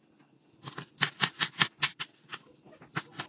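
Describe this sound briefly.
Kitchen knife chopping green bell pepper on a wooden cutting board.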